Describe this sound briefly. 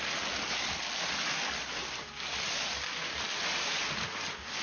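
Clear plastic tarp rustling and crackling loudly in repeated swells as it is pulled over a seedling tray and tucked in at the edges.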